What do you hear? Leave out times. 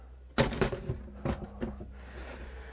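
A freestanding folding table with metal legs being handled, legs locked out and the table set on its feet on the floor: quiet rustling and small knocks.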